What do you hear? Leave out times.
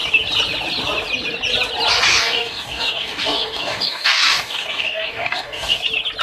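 A large brood of young chicks peeping without a break, many short high cheeps overlapping.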